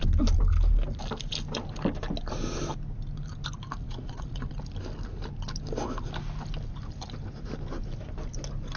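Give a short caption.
Close-miked chewing and biting of grilled octopus tentacle: a steady run of small mouth clicks and smacks.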